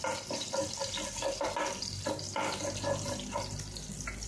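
Tempering spices (mustard seeds, cumin and split dals) frying in hot oil in a nonstick pan, with irregular sharp pops and crackles as the mustard seeds begin to splutter.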